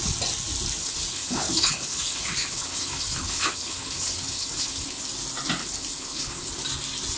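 A cleaver chopping spring onions on a wooden cutting board, a handful of separate knife strikes over the first two-thirds, over a steady hiss of food cooking on the heat.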